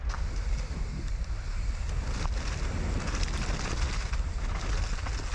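Wind buffeting an action camera's microphone on a mountain bike descending a wet, muddy trail, a steady low rumble mixed with tyre noise and scattered rattling clicks from the bike.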